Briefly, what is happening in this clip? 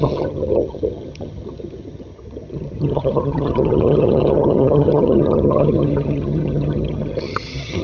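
Muffled underwater rushing and gurgling of water around a diving camera.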